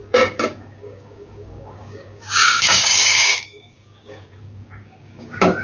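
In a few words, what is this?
pouring grains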